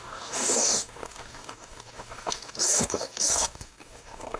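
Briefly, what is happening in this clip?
A person slurping and chewing instant noodles close to the microphone.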